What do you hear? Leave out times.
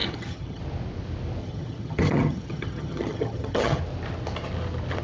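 Small clicks and rustles of hands rummaging among plastic items in a plastic bowl.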